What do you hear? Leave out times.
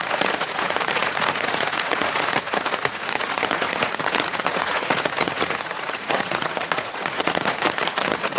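Steady rain falling on surfaces, a dense hiss with many small drop impacts ticking through it.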